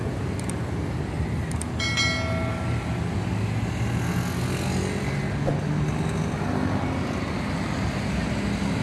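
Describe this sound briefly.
Road traffic passing: motorcycles and cars go by with steady engine and tyre noise.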